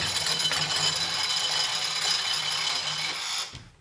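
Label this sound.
panel lift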